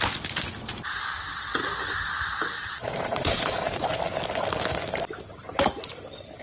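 Outdoor cooking sounds cut together: a wood fire hissing and crackling, and sharp knocks, the last a knife chopping food on a banana leaf. The background changes abruptly several times.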